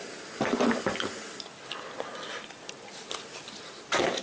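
Hands rummaging in a cardboard box of wooden handle blocks: a short clatter about half a second in, light taps and rustling, then a louder clatter near the end as a hand reaches in among the blocks.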